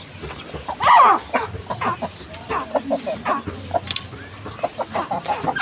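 Rooster clucking: one louder call about a second in, then a run of short clucks.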